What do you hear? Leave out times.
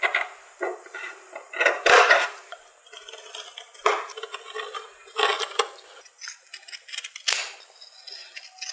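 Long-bladed fabric shears cutting through felt.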